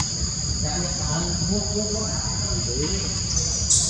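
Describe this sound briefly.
Steady high-pitched insect chorus droning in the forest.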